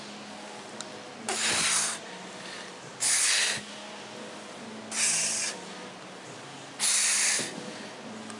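Forceful exhalations blown out through the mouth, one with each rep of a cable curl, about every two seconds, five times.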